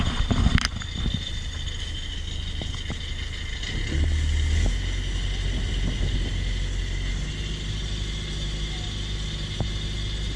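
A boat's engine running steadily under way, a low rumble with a steady hum above it that grows a little louder about three and a half seconds in.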